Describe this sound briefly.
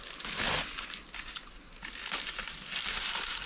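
Woven plastic sack rustling and crinkling in irregular bursts as its neck is bunched up and tied shut with string.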